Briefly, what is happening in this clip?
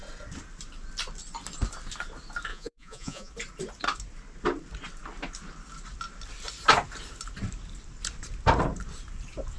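Someone eating noodles: irregular chewing and smacking sounds with many short clicks scattered throughout.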